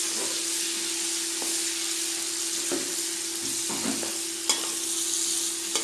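Sliced onions sizzling in hot oil in an aluminium pot as they are browned, with a slotted metal spatula stirring them and knocking against the pot a few times.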